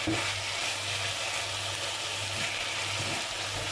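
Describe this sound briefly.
Chicken strips sizzling in a hot steel frying pan while a wooden spatula stirs them, knocking against the pan now and then.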